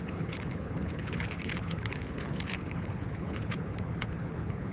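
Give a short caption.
Foil-and-plastic snack packets crinkling and rustling as they are handled, in many short spells, over the steady low cabin drone of an Airbus A319 with IAE engines in cruise.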